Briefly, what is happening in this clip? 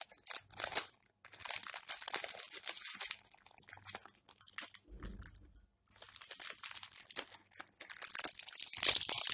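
Clear plastic bag crinkling and rustling in irregular bursts as a ring-necked parakeet pokes its beak into it after the food inside, loudest in two long stretches.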